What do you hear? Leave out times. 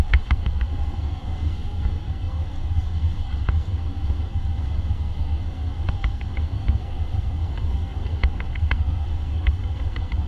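Cabin noise inside a Boeing jet airliner on its approach to land.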